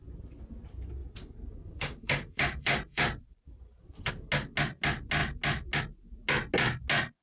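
Hammer tapping fasteners into the wall to hold up a string of LED strip lights: about twenty sharp strikes in quick runs, roughly three a second, with short pauses between runs.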